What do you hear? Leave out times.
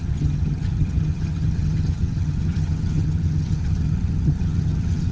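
A motor vehicle on the move: steady, loud low-pitched engine and road noise.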